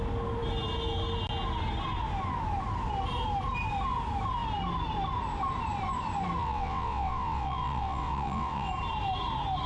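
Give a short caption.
Emergency vehicle siren in fast yelp mode.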